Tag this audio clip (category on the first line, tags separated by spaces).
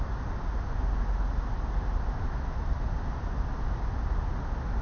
Soundscapes > Nature
meadow nature phenological-recording alice-holt-forest natural-soundscape field-recording raspberry-pi soundscape